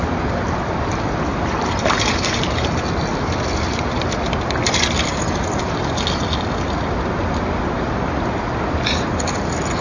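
Fishing reel being cranked against a hooked fish that is pulling hard, with short rattling clicks about two and five seconds in, over a steady rushing noise.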